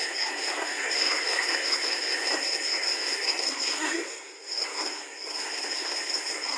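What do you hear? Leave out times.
Night insects chirping in a steady, fast, evenly pulsed high trill.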